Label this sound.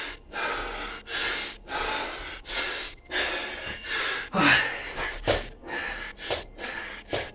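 breathing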